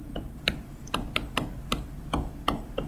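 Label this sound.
stylus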